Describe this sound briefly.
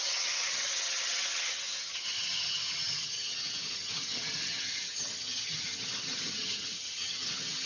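Angle grinder with a cut-off wheel cutting into a small fan motor's steel housing. It makes three cuts.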